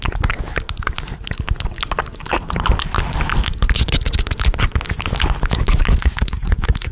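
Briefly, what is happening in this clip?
Close-up wordless mouth sounds made with the lips pressed against a foam-covered microphone: a dense, irregular run of wet clicks and smacks, with low thumps of the mouth on the mic.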